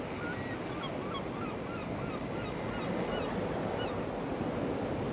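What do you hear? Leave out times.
Steady rush of wind and water from a boat under way along a rocky coast.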